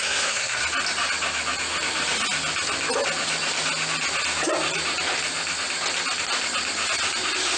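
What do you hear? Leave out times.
American Staffordshire terrier puppies scrambling on newspaper: the paper rustles and crinkles under them over a steady hiss, with a few brief puppy cries.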